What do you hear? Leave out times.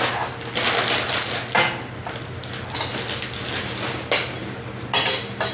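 Kitchenware being handled on a counter: a cup, bottle and plastic bowl knocked and set down, with clinks and clatters.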